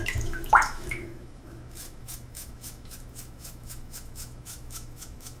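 Leaf Twig razor with a Feather blade scraping through lathered stubble on the chin in quick short strokes, three or four a second. A short rising tone is heard about half a second in.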